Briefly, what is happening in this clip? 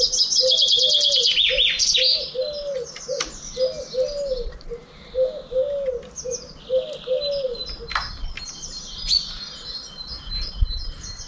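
Songbirds singing.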